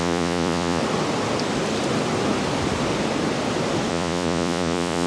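Steady rush of flowing river water, an even noise without pauses or surges.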